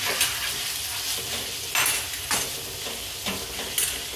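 Onion and tomato chutney sizzling steadily in a kadhai while a spatula stirs it, the spatula scraping and knocking against the pan about five times, loudest about two seconds in.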